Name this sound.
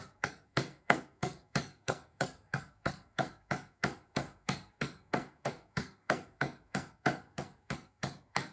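hand clapping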